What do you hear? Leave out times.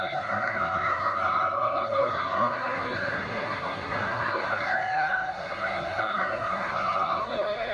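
Several fire engine sirens wailing together, out of step. Each wail climbs quickly in pitch.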